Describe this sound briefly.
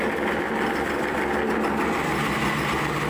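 Concrete block-making machine running: a loud, steady mechanical din with a deep hum underneath.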